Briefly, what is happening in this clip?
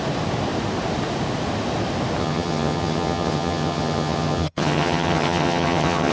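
Galboda waterfall's steady rush of falling water.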